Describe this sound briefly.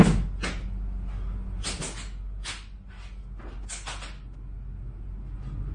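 Sharp slaps at irregular intervals, in short clusters, from a person practising silat hand and footwork movements, over a steady low hum.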